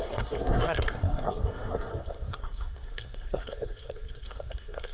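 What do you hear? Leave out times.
Seawater sloshing and gurgling around a camera at the surface and underwater, with irregular clicks and a few louder splashes.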